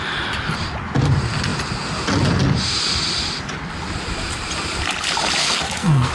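A hooked chain pickerel splashing and thrashing at the water's surface as it is played in close to the bank. The splashes come in a few irregular surges.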